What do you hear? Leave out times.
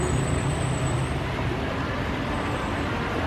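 Road traffic running steadily: a low rumble of vehicles under a hiss.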